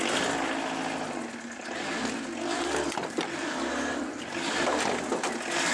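Diesel engine running unevenly ('loping') just after a cold start on ether, with a few sharp knocks about two and a half and four and a half seconds in.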